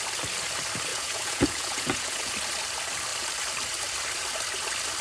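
Steady trickle of running water in a backyard pond, with two short sharp knocks about one and one and a half seconds in.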